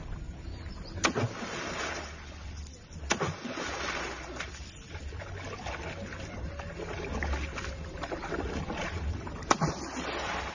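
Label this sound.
paddle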